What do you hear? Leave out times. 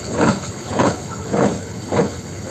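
Marching squad marking time in place.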